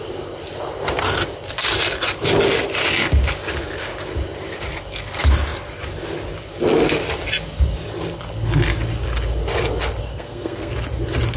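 Knife cutting through watermelon flesh and rind on a metal plate: faint, irregular crunchy cuts and scrapes with a few light knocks.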